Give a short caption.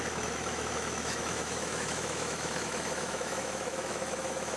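Tractor engine running steadily.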